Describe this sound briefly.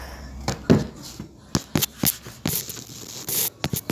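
Handling noise of a phone being moved around close to the floor: irregular clicks, knocks and rubbing against the microphone.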